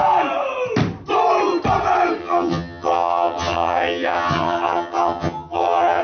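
Group of men performing a Māori haka: a loud shouted chant in unison, in short forceful phrases, with rhythmic slaps about twice a second.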